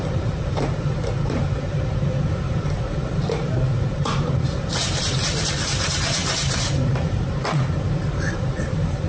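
A plastic candy packet crinkling for about two seconds as it is handled, over a low steady hum, with a few short knocks before and after.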